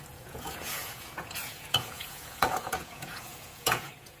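A spatula stirring chicken, cream and yogurt in a stainless-steel karahi, with sizzling underneath. From about two seconds in there are several sharp scrapes and knocks of the spatula against the pan.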